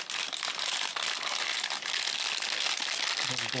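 Bread wrapper crinkling as the bread is handled, a dense, continuous run of fine crackles, with a short hum of voice near the end.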